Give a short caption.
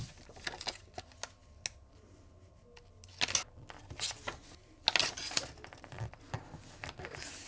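Paper-crafting sounds close up: a rubber stamp pressed onto a journal page, washi tape pulled off its roll and torn, and paper rustled and pressed flat. They come as a string of separate taps, rustles and short tearing sounds.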